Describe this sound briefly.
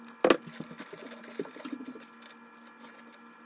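Crackling, rustling and snapping of iceberg lettuce leaves being pulled off the head and handled at a kitchen sink, with a few sharp knocks of a metal pot against the sink.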